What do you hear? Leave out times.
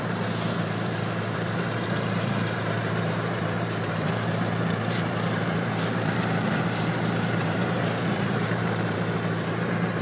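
1.5-inch-scale rotary snow blower and the model locomotive pushing it, running steadily through snow with an even, unbroken mechanical drone while the rotor throws snow.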